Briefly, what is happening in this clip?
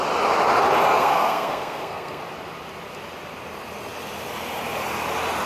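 Road traffic going by.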